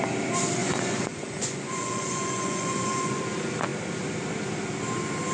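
Automatic tunnel car wash running over the car: a steady rush of spraying water and machinery with a faint whine, and cloth strips and brushes washing across the body. A sharp knock comes about a second in, and another about three and a half seconds in.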